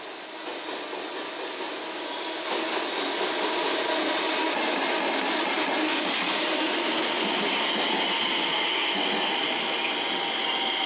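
A JR West 227 series electric train passes close on the near track, with an EF210 electric locomotive and its two container wagons going by behind it. The rumble of wheels and motors builds to its loudest about six seconds in, then a steady high whine runs through the later part.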